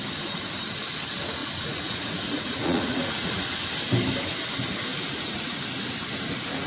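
Steady hiss of the gas-oxygen burner jets on an ampoule sealing machine, the preheat and sealing flames being turned up at their flow-meter valves.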